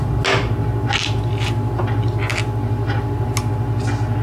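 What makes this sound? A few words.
pencil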